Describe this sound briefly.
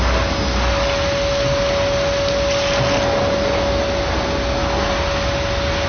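Tap water running and splashing during a bath for an African grey parrot, a steady hiss.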